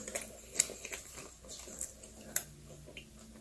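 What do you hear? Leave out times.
Close mouth sounds of a person eating pizza: chewing with scattered wet smacks and clicks.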